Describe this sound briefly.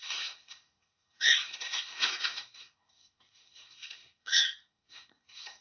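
Paper envelope being torn and opened, in several rustling, tearing bursts.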